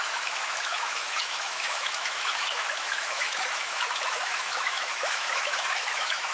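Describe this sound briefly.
Steady running water of a babbling stream, with many small trickling splashes.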